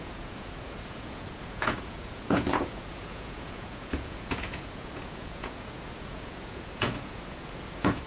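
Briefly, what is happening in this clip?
Scattered soft clicks and crackles, about a dozen at irregular intervals, of old bark potting medium being picked and broken off a moth orchid's roots by hand, with near silence between them.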